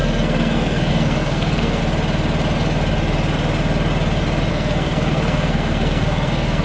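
Gas-powered leaf blower running steadily outside the bus, heard muffled through the closed door as it blows air along the door seam to find the air leak behind a whistle.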